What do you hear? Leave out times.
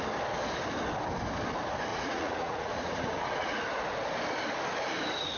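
MBTA commuter rail train of bilevel coaches passing at speed close alongside the platform.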